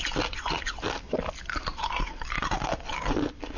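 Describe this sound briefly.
Ice cubes being bitten and chewed, a dense, unbroken run of sharp crunches.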